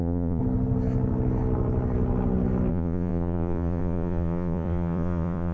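Low-flying aircraft passing overhead: a loud, steady engine drone.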